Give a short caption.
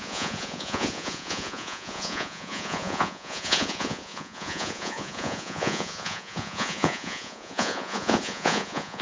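Irregular rustling with many short clicks and taps in a small room.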